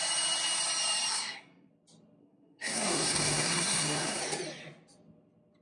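Home-made power lift on a round-column milling machine: an industrial electric drill motor housed on the mill head, driving the head up or down. It runs with a steady high whine until nearly one and a half seconds in, stops, then runs again for about two seconds starting about two and a half seconds in.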